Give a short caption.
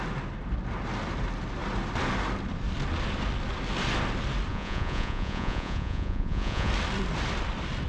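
Heavy thunderstorm downpour beating on a moving car's roof and windshield, with gusting wind, heard from inside the cabin over the low rumble of the car.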